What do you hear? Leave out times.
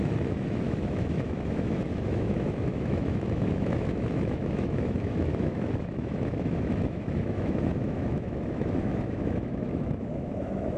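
Motorcycle being ridden at speed: the engine runs under heavy wind and road noise.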